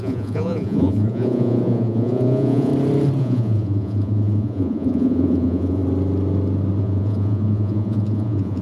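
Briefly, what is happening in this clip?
1983 Volkswagen Rabbit GTI's engine heard from inside the cabin, revving up in pitch under acceleration in several pulls and falling back between them.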